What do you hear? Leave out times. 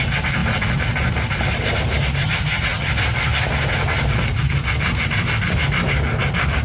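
80-grit sandpaper rubbed back and forth by hand over the scraped aluminum skin of a truck canopy, a steady scratchy rasping of repeated strokes.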